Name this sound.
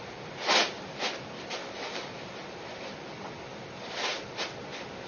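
plastic bag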